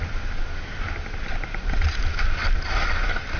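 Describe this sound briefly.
Skis hissing and scraping over snow on a downhill run, with wind buffeting the microphone as a low rumble.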